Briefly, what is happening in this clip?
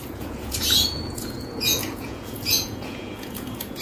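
Close-miked eating sounds: chewing and mouth smacking.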